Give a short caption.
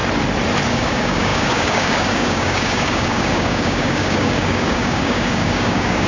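Rhine Falls rushing: a loud, unbroken roar of falling and churning water, with wind buffeting the microphone now and then and a low steady hum underneath.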